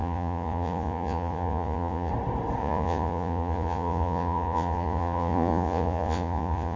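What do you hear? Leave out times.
Sotetsu 10000 series electric train heard from inside the car, its original Mitsubishi IGBT-VVVF inverter and traction motors whining with a tone that slowly climbs as the train accelerates away from a station. The wheels rumble and click over the rail joints.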